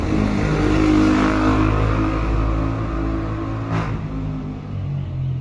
Soundscapes > Urban
20250513 0938 motorbike and alarm phone microphone
motorbike and alarm
field, recording, atmophere